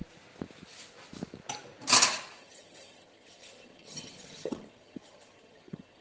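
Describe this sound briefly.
A metal spatula and fork scraping and clinking against a glass baking dish as a baked potato casserole is cut into and portioned.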